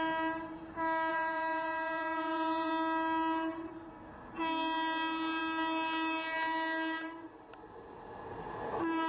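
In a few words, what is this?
train horn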